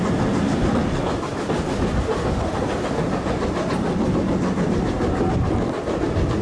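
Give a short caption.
A train running along the track, its wheels clicking over the rail joints.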